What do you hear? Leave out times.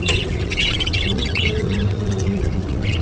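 A flock of budgerigars chattering and chirping, with many overlapping warbles and chirps that run together without pause.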